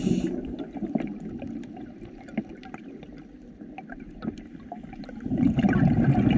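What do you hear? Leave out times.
Scuba diver's regulator breathing underwater.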